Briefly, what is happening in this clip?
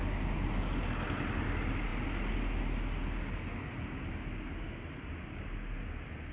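Outdoor wind buffeting a handheld microphone: a fluctuating low rumble.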